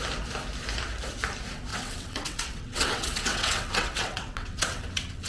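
Items being handled and rummaged through in a packed bag: rustling with irregular clicks and taps.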